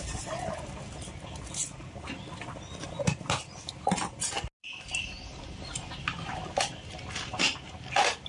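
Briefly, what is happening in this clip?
Thick curry gravy boiling vigorously in a pot, a dense bubbling and spluttering.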